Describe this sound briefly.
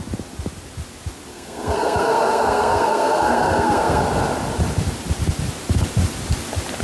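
A woman breathing slowly and deeply: three long, soft breaths.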